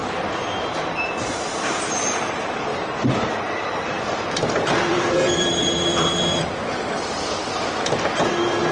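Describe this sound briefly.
Car assembly plant ambience.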